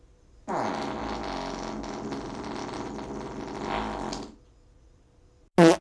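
A long, pitched fart lasting nearly four seconds, dropping in pitch at its start and then holding steady. Near the end comes a second, much shorter and louder blast.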